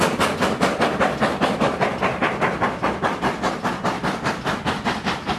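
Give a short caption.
GWR Manor-class 4-6-0 steam locomotive 7827 Lydham Manor working a passenger train.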